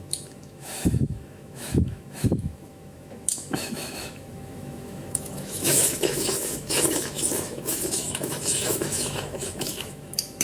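A person eating instant noodles with a fork from a bowl: a few knocks of the fork and bowl early on, then a long stretch of slurping noodles from about five and a half seconds in.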